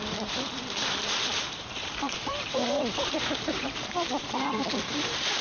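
A flock of chickens clucking softly, with many short calls overlapping. A brief scratchy noise comes near the end.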